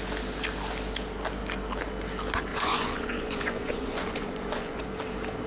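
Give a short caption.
Small clicks and crunches of fingers picking at fried food and of chewing.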